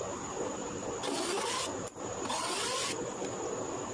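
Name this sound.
cordless drill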